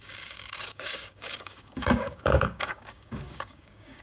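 Scissors cutting through an old paper envelope, with paper rustling and sliding. Two louder knocks come about two seconds in, as the envelope is laid against the journal page.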